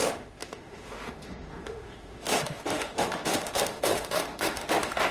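Large knife cutting into the crisp, lacquered skin of a whole roast pig, which breaks with rapid crackling clicks. A few clicks come first, then the crackling turns dense from about halfway through: the skin is roasted crisp enough to crackle at once under the blade.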